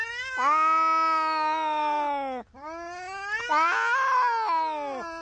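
Cats yowling at each other in a standoff: three long, drawn-out, wavering calls, the last swelling louder and rougher near the end. It is a territorial threat between cats.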